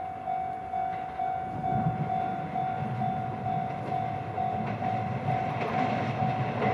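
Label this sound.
level crossing, train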